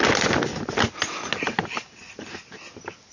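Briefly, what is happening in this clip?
Scissors cutting open the top of a large bag of dry cat food.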